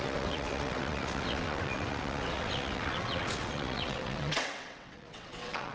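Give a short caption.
Wind rushing steadily over the microphone, with a few short bird chirps.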